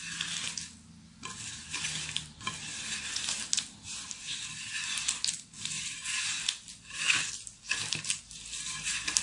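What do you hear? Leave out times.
Butter being creamed with sugar by hand on a porcelain plate: a continuous run of soft, irregular squishing and smearing strokes as the fingers work the mixture and scrape the plate.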